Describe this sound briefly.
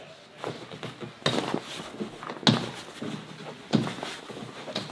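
Snap fasteners on a rooftop tent's fabric popping apart one after another as the fabric is pried off the frame, with fabric rustling between. Several sharp pops come at irregular intervals.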